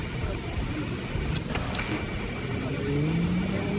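A low, steady outdoor rumble, joined about three seconds in by an engine hum that rises in pitch and then holds steady.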